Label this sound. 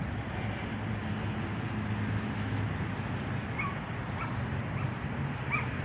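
animal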